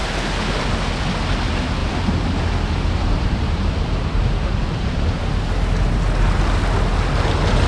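An open canal tour boat motoring past, a steady low engine rumble under the rush of churning water from its wake.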